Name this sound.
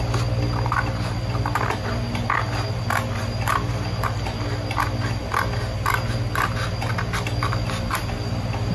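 scissors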